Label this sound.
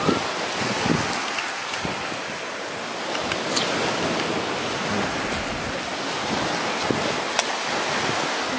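ocean waves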